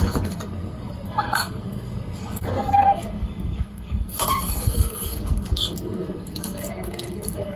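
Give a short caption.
Water poured into a stainless steel pressure cooker over black rice, with light clinks.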